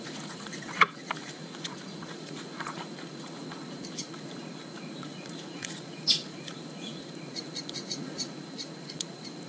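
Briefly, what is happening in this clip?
Mourning doves pecking seed from a plastic saucer: scattered light clicks and taps.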